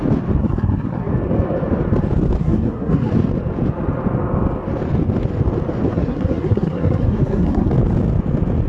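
Jet engines of a Boeing 787 Dreamliner on final approach, a steady rushing noise, mixed with wind buffeting the microphone.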